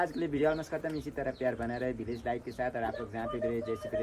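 Speech: people talking close to the microphone, continuously.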